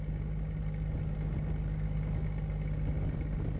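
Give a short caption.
Twin turbocharged engines and propellers of a Beechcraft Baron 58TC running with a steady drone.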